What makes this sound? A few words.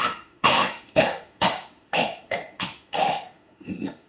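human voice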